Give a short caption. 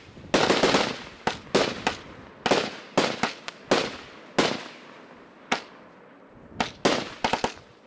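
A 100-shot fireworks compact (cake) firing its shots in quick succession.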